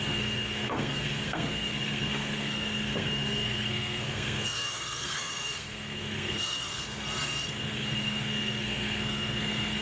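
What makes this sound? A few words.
table saw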